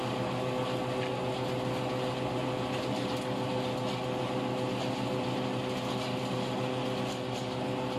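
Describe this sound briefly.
6YL-series screw oil press running steadily while pressing oil: a constant mechanical hum with several steady whining tones.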